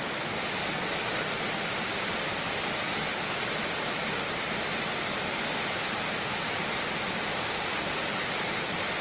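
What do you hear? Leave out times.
Whitewater of a waterfall pouring over rocks: a loud, steady rush of falling water.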